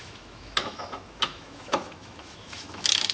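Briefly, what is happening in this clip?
Ratchet wrench clicking in short irregular runs as a small bolt on an ATV's front steering knuckle is undone, with a few sharp metallic clicks and clinks.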